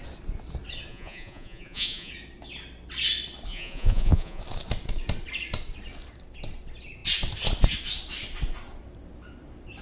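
Computer keyboard keystrokes and mouse clicks in irregular clusters, as a word is deleted from a text box and a new one typed.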